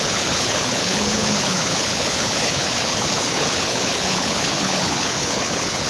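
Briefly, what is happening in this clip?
Pulang Bato waterfall rushing steadily, an even wash of falling water.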